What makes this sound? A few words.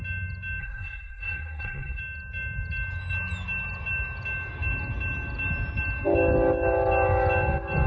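crossing bell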